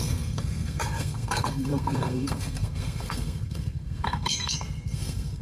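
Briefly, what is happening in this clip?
A utensil stirring in a cooking pot, with scattered clinks and knocks against the pot.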